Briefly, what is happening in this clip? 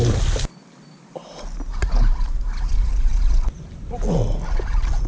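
Wind buffeting an outdoor camera microphone, in short clips that cut off abruptly.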